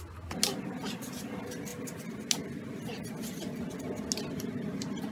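Sticks knocking together in a mock fight: a few sharp, separate clacks, about three over several seconds, over a low steady background.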